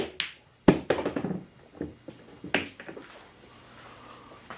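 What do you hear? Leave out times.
A series of sharp knocks and taps.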